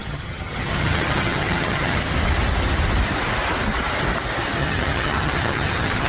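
Heavy rain and road traffic on a waterlogged street: a steady hiss of rain and tyre spray with engine noise underneath, getting louder about half a second in.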